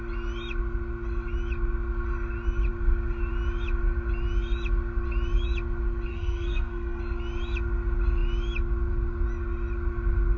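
A juvenile bald eagle calling: a run of short, rising, whistled squeals, about three every two seconds, that stops about eight and a half seconds in. Under the calls run a steady low electrical hum and the rumble of road traffic.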